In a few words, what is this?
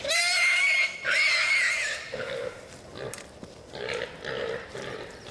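feral hog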